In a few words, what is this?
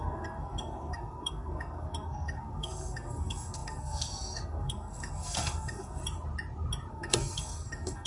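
turn signal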